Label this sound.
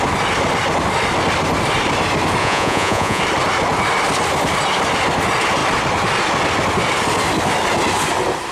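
train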